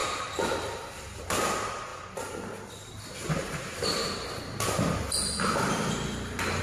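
Badminton rally: a string of sharp racket hits on the shuttlecock, roughly one a second, with short squeaks of shoes on the court floor between them, echoing in a large hall.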